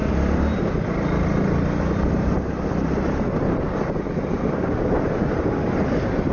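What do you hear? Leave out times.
A motorcycle being ridden at road speed: wind buffets the microphone with the bike's engine running steadily underneath.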